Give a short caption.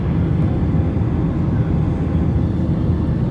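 Steady deep roar of an airliner's jet engines and rushing air, heard inside the passenger cabin during the climb after takeoff, with faint steady whining tones over it.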